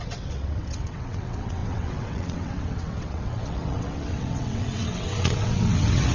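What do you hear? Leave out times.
A motor vehicle passing.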